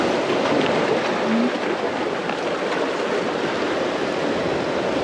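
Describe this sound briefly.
Sea surf on a beach: a steady rush of breaking and washing waves that swells louder a couple of times.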